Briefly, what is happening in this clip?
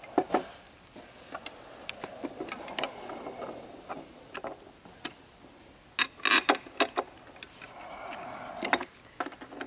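Clicks and knocks of screws and a stub leg being handled on a metal conveyor frame.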